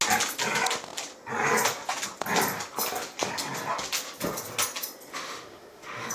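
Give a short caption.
Two dogs play-fighting, with whining, barks and other dog noises coming in quick, irregular bursts, mixed with sharp clicks and scuffles of paws on a hard floor.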